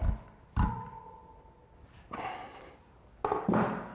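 Metal workshop tools on a bicycle cassette: a sharp metallic clunk about a second in that rings on for about a second, as the lock ring tool and wrench finish tightening the cassette lock ring. A soft rustle follows, then further knocks near the end as the tools come off the wheel and are set down.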